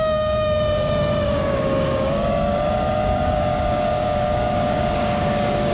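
FPV quadcopter's brushless motors whining steadily, over wind rumble on the onboard microphone. The pitch dips about one and a half seconds in, then rises again and splits into two close tones.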